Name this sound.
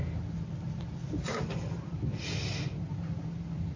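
breathing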